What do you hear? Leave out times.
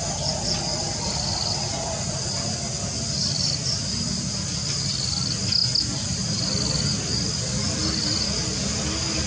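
Insects chirping in quick repeated high pulses over a low steady rumble.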